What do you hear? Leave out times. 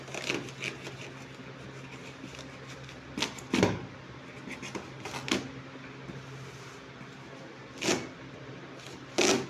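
Woven plastic courier sack wrapped in clear tape being cut and ripped open with a knife.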